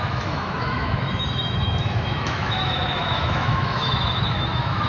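Volleyball gym ambience in a large echoing hall: a few sharp knocks of a ball bouncing and being struck, over steady chatter of players and spectators, with a few brief high squeaks.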